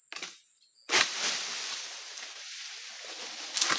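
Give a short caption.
Oil palm frond being cut with an egrek, a long-poled harvesting sickle: a few light cutting knocks.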